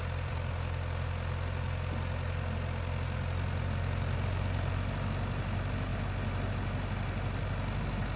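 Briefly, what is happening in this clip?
Ursus C-385 tractor's four-cylinder diesel engine running steadily.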